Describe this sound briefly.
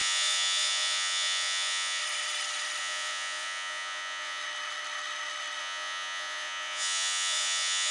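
Metal lathe running with the tool bit cutting a taper into a metal bar.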